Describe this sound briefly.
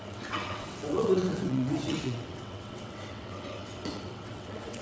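Light metallic clinks and knocks of hand-held karate weapons being handled during a kata demonstration.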